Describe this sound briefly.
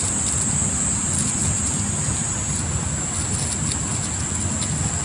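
Insects trilling steadily at a high pitch, over a low even rumble.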